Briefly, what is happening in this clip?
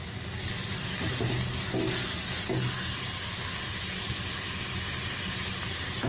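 Chunks of fat sizzling in a hot metal kadai as they start to melt and render out their oil, with a metal ladle scraping and knocking against the pan as they are stirred.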